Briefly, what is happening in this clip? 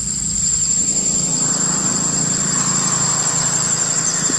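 Steady high-pitched insect chorus shrilling without a break.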